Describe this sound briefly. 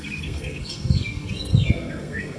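Small birds chirping and calling in short, scattered notes and quick slides, over an uneven low rumble with irregular bumps.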